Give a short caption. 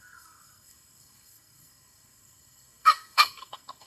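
Chickens clucking.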